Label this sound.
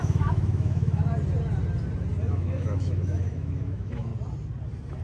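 motor tricycle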